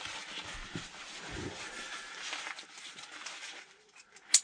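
Nylon roll-top dry bag rustling and crinkling as it is rolled down and pressed to squeeze the air out, with a few soft thumps. Near the end comes a single sharp plastic click as the buckle snaps shut.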